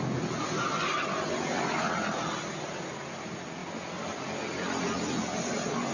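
A pack of quarter midget race cars lapping a small oval, their single-cylinder Briggs & Stratton Animal engines buzzing together at racing speed. The sound eases a little about halfway through as the pack reaches the far side of the track, then swells again as the cars come back toward the camera.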